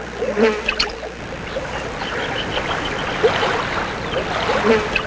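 Nature ambience: a steady wash of gently moving water with insects buzzing and scattered short chirps and croaks.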